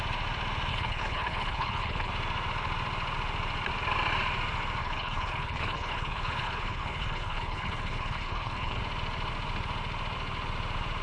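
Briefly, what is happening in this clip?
Motorcycle engine idling steadily while stopped in traffic.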